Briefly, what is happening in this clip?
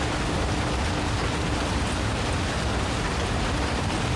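Steady rain falling, a constant even hiss of rain with no break.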